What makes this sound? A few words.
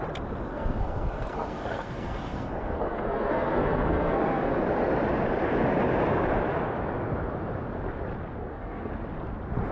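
ocean waves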